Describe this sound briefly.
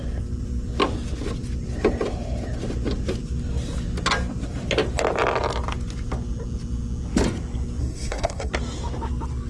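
Domestic chickens clucking now and then, with short calls scattered through, over the steady low hum of a heat pump's outdoor unit running.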